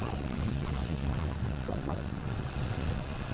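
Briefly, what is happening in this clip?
Airflow of paraglider flight buffeting a helmet-mounted camera's microphone.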